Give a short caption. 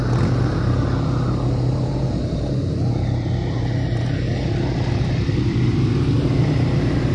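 ATV (quad bike) engine running steadily under way on a dirt track, heard from the rider's own machine.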